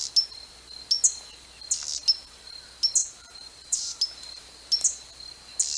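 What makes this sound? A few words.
hummingbird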